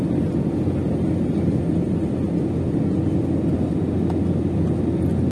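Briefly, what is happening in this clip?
Steady low drone of an airliner's engines and rushing air, heard from inside the passenger cabin as the plane descends to land.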